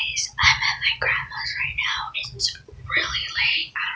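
A girl whispering close to the microphone, a run of hushed speech with short pauses.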